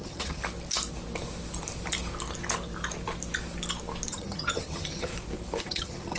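Biting into a small round fruit, two sharp crisp snaps about half a second in, then chewing with many small irregular clicks.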